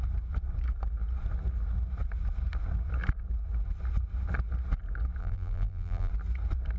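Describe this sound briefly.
Windsurf board planing fast over choppy sea: a steady heavy rumble of wind buffeting the microphone over rushing, hissing water, with scattered short knocks and slaps as the board hits the chop.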